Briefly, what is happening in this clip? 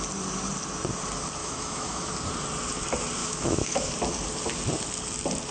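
Sliced onions sizzling steadily in hot oil in a nonstick frying pan, with scattered scrapes and taps from a wooden spoon stirring them.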